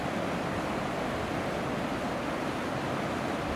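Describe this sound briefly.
A wide waterfall pouring in a full curtain onto a rocky riverbed: a constant, even rush of falling water with no change in level.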